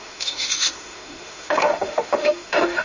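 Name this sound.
knocking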